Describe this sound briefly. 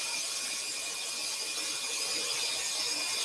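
Axminster Trade AT406SS scroll saw running steadily, its fine blade reciprocating as it cuts through a thin wooden panel.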